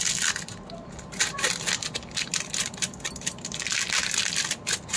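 A small plastic-film candy packet (Cadbury Gems) crinkling and tearing as it is pulled open by hand, in several louder bunches of crackle.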